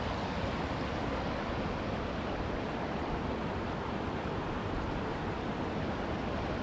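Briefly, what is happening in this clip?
Shallow mountain stream rushing and splashing over stones: a steady, even rush of water.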